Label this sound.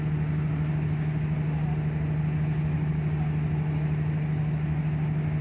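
fire engine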